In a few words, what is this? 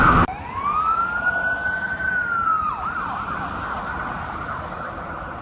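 siren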